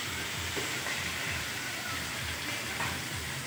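Fish frying in hot oil in a large kadai: a steady sizzling hiss, with a low hum underneath.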